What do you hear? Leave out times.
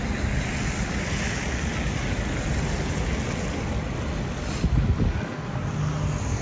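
Wind buffeting the microphone over the steady noise of passing city traffic.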